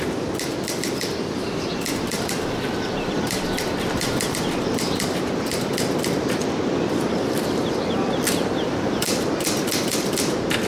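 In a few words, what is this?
clicking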